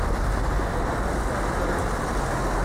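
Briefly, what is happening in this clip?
Road traffic noise.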